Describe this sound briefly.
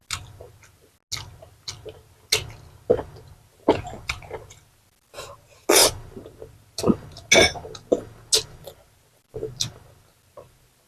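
Close-miked chewing and lip-smacking of a person eating pork meatballs and rice.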